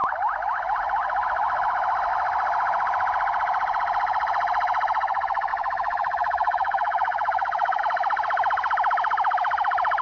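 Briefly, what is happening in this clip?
Several police car sirens sound together, overlapping wails that sweep up and down without a break.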